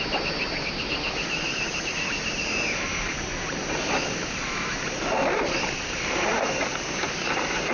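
Electric drive of a 1/10-scale RC rock crawler (Axial SCX10 II under a Range Rover Classic body) whirring in short, irregular bursts during the second half as it works its way up a rock ledge. Insects chirp in a fast, even pulse through the first few seconds.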